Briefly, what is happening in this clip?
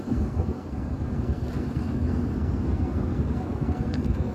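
Passenger ship passing close by: a steady low drone of its engines and propellers with a hum, over churning water along the hull.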